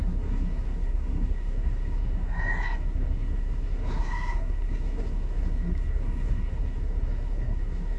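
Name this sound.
goose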